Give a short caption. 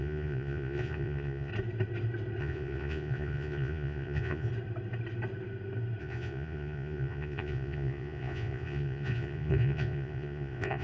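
Fishing boat's engine droning steadily on deck.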